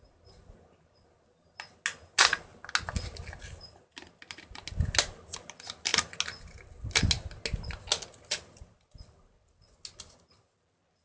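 Kinder Joy egg's foil seal and plastic toy wrapping crinkling and crackling as the toy half is unwrapped, with sharp clicks of the plastic capsule and toy parts being handled. The crackling comes in irregular runs and dies away about three-quarters of the way through.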